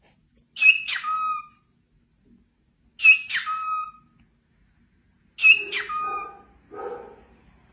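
Cockatiel calling three times, about two and a half seconds apart, each a short call that drops in pitch to a lower held note. Softer, lower sounds follow the third call.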